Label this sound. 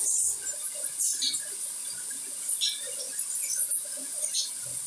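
running water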